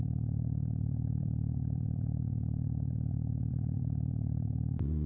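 Mazda RX-7's twin-turbo 13B two-rotor rotary engine idling steadily after a start-up. There is a brief click a little over four and a half seconds in, after which the idle continues with a slightly different tone.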